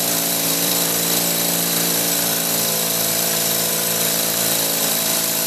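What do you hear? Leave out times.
Six-cylinder compressed-air motor running steadily.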